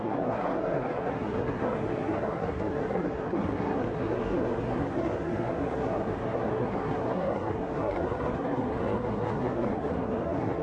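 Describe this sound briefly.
Boeing 757-200's twin jet engines at takeoff thrust as the airliner rolls down the runway, lifts off and climbs away: a steady, even roar.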